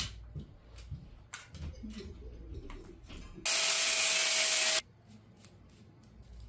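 Hands and tools handling a bicycle clutch cable and its housing, with scattered rubbing and clicks. Past the middle, a loud steady hiss starts and stops abruptly and lasts about a second and a half.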